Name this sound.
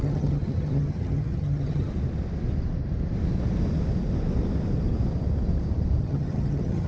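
car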